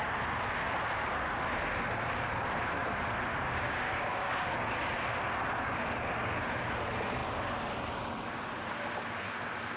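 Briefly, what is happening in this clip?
Steady loud rushing noise with an engine rumble underneath.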